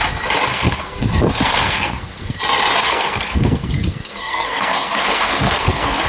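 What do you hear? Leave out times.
Small electric drive motors of a beetleweight combat robot whining in short stop-start bursts as it drives over floor tiles. The jerky on-off driving comes from relay-based model-railway speed controllers, which give only clunky control.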